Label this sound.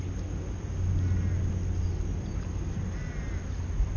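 bird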